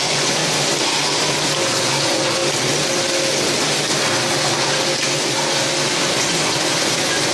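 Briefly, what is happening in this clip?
Pisces trout filleting machine running steadily, its water sprays hissing over a constant mechanical hum.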